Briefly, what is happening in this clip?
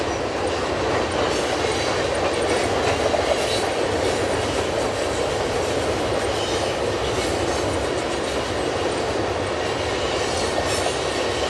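Long string of freight tank cars rolling past, a steady noise of steel wheels on rail.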